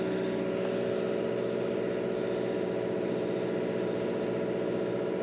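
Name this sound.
boat engine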